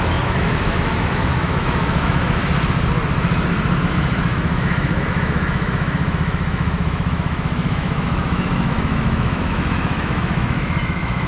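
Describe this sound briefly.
Street traffic.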